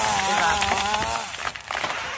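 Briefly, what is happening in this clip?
Chainsaw cutting at high revs.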